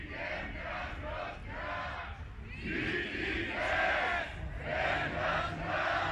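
A crowd of people chanting a slogan together in short, repeated phrases, growing louder about halfway through.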